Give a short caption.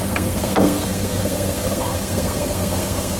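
A vintage Mercedes sedan's engine idling with a steady low hum.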